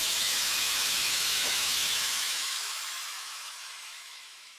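An angle grinder grinds a steel climbing spike held in a vise, cleaning the metal up for welding: a loud, steady hiss. About two seconds in, the grinding stops and the grinder spins down, its whine falling and fading away.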